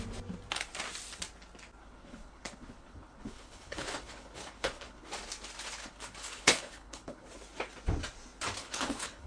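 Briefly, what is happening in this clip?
Wrapping paper rustling and crinkling as small packages are wrapped by hand, with light knocks of things set down on a wooden countertop.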